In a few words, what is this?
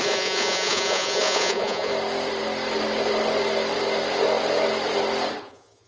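reciprocating saw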